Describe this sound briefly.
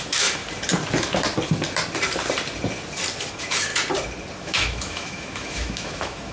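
Irregular light clicks and taps of a Burmese kitten's claws and paws on a tiled floor as it pounces on and bats a plush toy.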